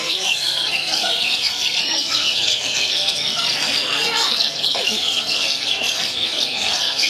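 Many caged songbirds singing at once, a dense chorus of rapid chirps, trills and whistles, among them an oriental magpie-robin (kacer).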